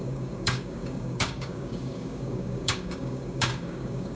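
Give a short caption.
Power hammer running steadily, its ram landing about a dozen single sharp metal blows at irregular intervals on a hand-held top tool over hot steel.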